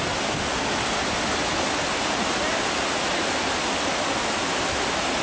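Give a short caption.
Swift river rapids rushing steadily and loudly, a continuous wash of whitewater noise.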